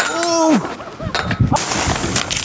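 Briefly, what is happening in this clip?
Skis hissing over snow, broken by several sharp knocks as the skis hit a metal rail and the skier crashes.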